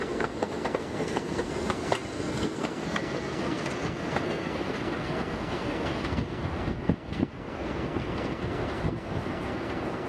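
New York City Subway 7 train cars running on elevated track: a steady loud rumble with the wheels clattering over rail joints. The noise dips briefly about seven seconds in.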